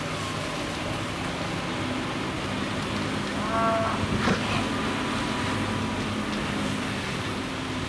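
A fire engine's motor running with a steady drone, with a brief tone about three and a half seconds in.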